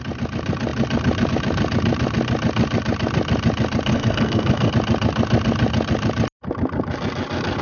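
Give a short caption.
A fishing boat's engine running steadily under way, with a fast, even beat.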